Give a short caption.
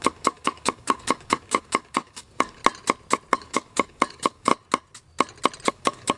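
Knife chopping firm fruit on a wooden cutting board.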